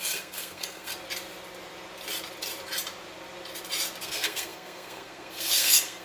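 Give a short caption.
Thin sheet-steel panel clinking, rattling and scraping against the steel rollers of a slip roll as it is handled and fed.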